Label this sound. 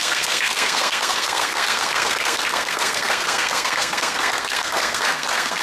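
crowd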